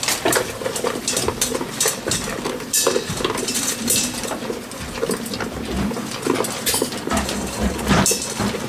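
Goats eating feed from metal bowls on a straw floor: irregular crunching and clicking of chewing, with knocks of muzzles against the bowls, the loudest about eight seconds in.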